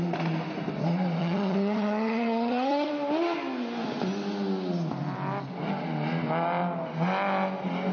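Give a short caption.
Small race car's engine revving up and dropping back again and again as it accelerates and brakes through a tight course of turns.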